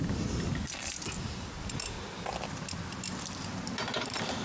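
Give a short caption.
Socket ratchet clicking and metal clinking as the rear axle nut of a Suzuki DR650 is run down and tightened, in short irregular runs of clicks.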